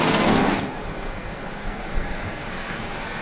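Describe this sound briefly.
A 2018 BMW X3 SUV rolling close past on a sandy dirt track: tyres crunching over sand and grit over a low engine note.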